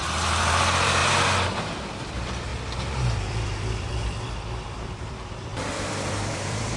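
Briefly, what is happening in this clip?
Heavy diesel lorries running at low speed as they pass, a steady low engine drone.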